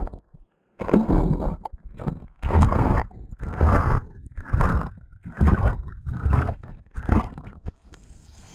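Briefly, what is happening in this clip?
Sea water rushing and splashing over a wrist-mounted camera riding a surfboard through whitewater.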